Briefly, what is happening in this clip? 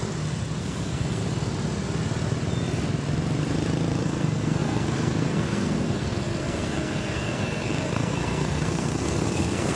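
Busy street traffic, mostly small motorcycles and scooters with a few cars, making a steady engine and tyre drone that swells several times as vehicles pass close.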